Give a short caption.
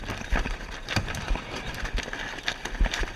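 A Club 420 sailing dinghy under way in wind and chop: steady wind and water noise with many irregular knocks and rattles from the hull, boom and rigging.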